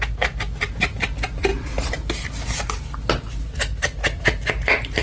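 A foam ink-blending tool dabbing dark distress ink onto the edges of a cardboard tag: rapid soft taps, several a second, with one sharper knock about four and a half seconds in.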